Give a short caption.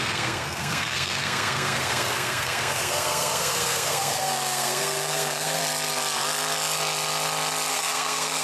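Engines of lifted mud-bogging trucks revving and running under load as they churn through deep mud, the pitch climbing and falling.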